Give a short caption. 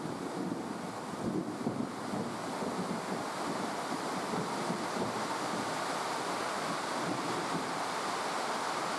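Very heavy rain pouring steadily, a dense even hiss.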